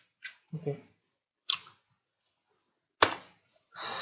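Scattered clicks of a computer keyboard and mouse, about five in all, with the last and loudest a little over three seconds in.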